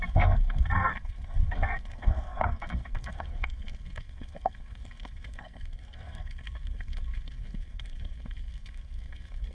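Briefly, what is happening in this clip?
Muffled underwater sound picked up by a camera in a waterproof housing: a constant low rumble of moving water, with irregular muffled bursts and a few sharp knocks against the housing.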